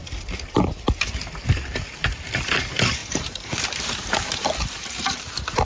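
Heavy elk antler shed being tugged and wrenched where it is stuck. Two sharp knocks come about half a second in and another near the end, with smaller scrapes and rustles between.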